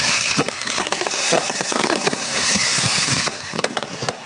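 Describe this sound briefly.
Consumer firework cakes firing a finale barrage: a dense, unbroken stream of launch thumps and popping, crackling breaks from several cakes at once.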